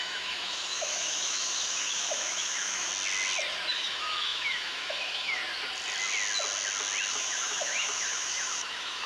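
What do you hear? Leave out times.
Dense chorus of birds calling, with many short falling whistled notes.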